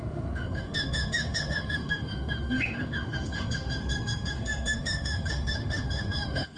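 Female cockatiel chattering: a rapid, steady string of short repeated chirps from about half a second in, with two louder calls near the end. Contented chatter, which the owner takes as a sign of her good mood.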